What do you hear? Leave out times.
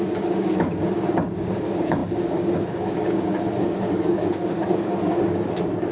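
Old meat mincer machine running as it grinds meat: a steady mechanical drone with a few sharp clicks scattered through it.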